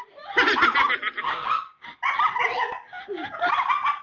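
Several women laughing loudly and hard, in two long bouts with a short break about two seconds in.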